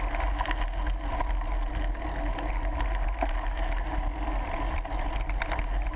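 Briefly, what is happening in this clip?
Continuous rumble and rattle of mountain bike tyres rolling over a gravel track, picked up by the riding camera.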